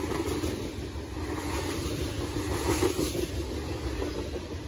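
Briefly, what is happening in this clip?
Freight train cars rolling past, their wheels clattering over the rail joints in a repeating rhythm over a steady rumble.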